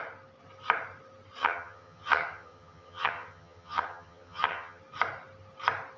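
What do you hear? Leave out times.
Kitchen knife chopping carrot strips into small dice on a bamboo cutting board.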